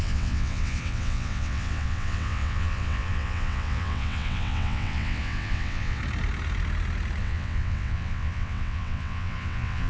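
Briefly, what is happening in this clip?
Several vintage tractor engines running at low speed as tractors pull away one after another close by, over the chatter of a crowd.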